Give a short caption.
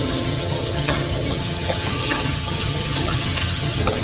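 Diced bell pepper frying in hot oil in a wok: a steady sizzle, with a spoon stirring the pieces and clicking against the pan.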